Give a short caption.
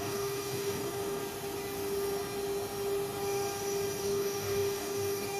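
Hiteco 11 kW water-cooled spindle of a CNC router running at speed with a steady whine, over the continuous noise of the bit routing a sheet.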